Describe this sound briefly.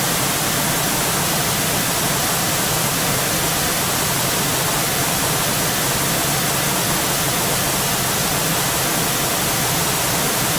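Steady, unchanging hiss of static from the eagle cam's live audio feed, brightest in the high range, with nothing else heard.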